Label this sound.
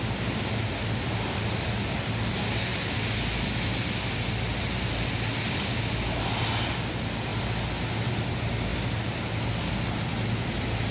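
pump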